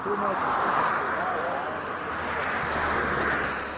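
A car passing by, its tyre and road noise swelling and then fading away over a few seconds, with faint men's voices talking underneath.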